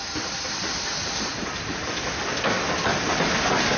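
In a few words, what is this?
steam train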